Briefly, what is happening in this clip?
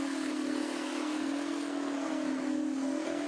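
Twin-turbo V16 engine of a Mack cab-over truck held at high revs through a long burnout, its rear tyres spinning and smoking.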